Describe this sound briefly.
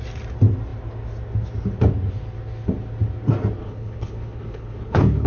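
Scattered sharp knocks and clunks of car parts and tools being handled, about six.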